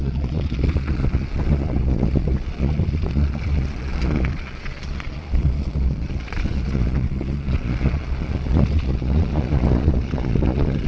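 Wind buffeting the microphone of a bike-mounted or helmet action camera on a fast mountain-bike descent, over the crunch of tyres on loose gravel and the rattle and knock of the bike over bumps.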